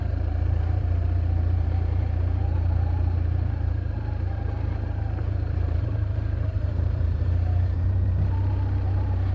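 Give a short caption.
BMW R1200GS motorcycle's boxer-twin engine running at low speed on a rough dirt track. The engine note rises and falls with the throttle.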